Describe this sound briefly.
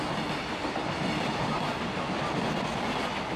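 Freight train's container flatcars rolling past, wheels clattering over rail joints in a steady clickety-clack with occasional sharper clicks.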